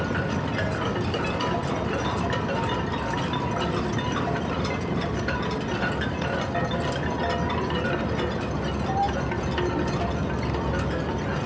marseille harbour - a special transportation machine unloading a ship sideways
Marseille, France